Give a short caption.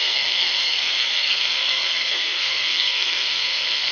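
Salt BMX rear hub freewheeling, its pawls ratcheting.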